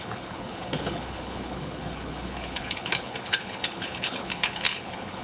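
A run of short, irregular clicks and taps, about a dozen over two seconds, as the front suspension parts around the steering knuckle are handled by hand; a low hum sits under the first half.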